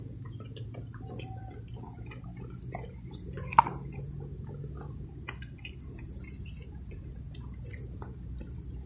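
Small horse eating apple pieces and grass off the ground: faint, scattered crunching and tearing clicks, over a steady high-pitched whine. One short sharp sound about three and a half seconds in.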